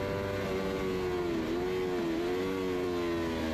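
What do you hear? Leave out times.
Kawasaki Ninja 250's parallel-twin engine revving hard through the gears, its pitch climbing under acceleration and dropping back on each shift or roll-off.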